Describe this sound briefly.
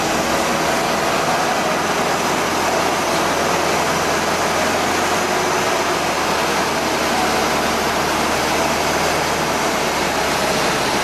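Steady, loud engine and winch noise as an off-road truck is hauled up a muddy slope on a winch line.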